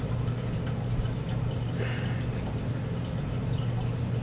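Room tone: a steady low hum with faint hiss, no distinct event.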